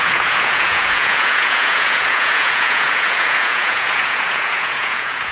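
Audience applauding: dense, steady clapping that dies down near the end.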